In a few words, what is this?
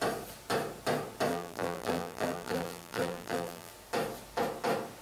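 stylus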